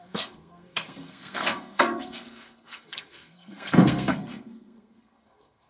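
A cat rolling and scrambling in a metal wheelbarrow tray: a run of knocks and scrapes from its body and claws on the metal, with the tray ringing low. The loudest knock comes about three and a half seconds in, as the cat turns over and sits up.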